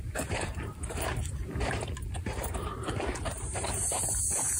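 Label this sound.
rattlesnake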